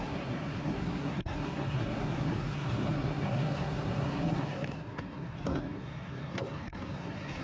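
2002 Chevrolet Express conversion van's engine idling steadily, heard at the exhaust from under the van. A little past halfway it drops quieter, and two sharp knocks follow.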